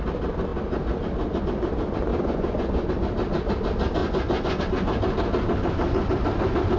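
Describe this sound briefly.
LNER B1 steam locomotive 61306 Mayflower passing close by.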